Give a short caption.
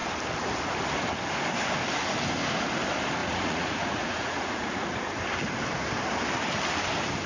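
Small sea waves breaking and washing up a sandy beach.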